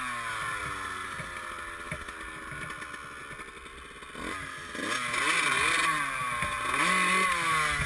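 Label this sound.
motorcycle engine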